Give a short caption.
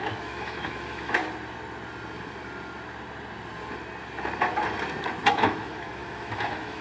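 Komatsu PC130 hydraulic excavator's diesel engine running steadily while it digs.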